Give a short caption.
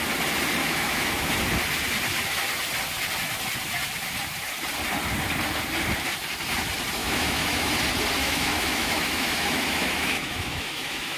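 Hailstorm.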